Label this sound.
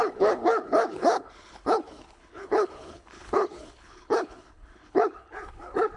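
dog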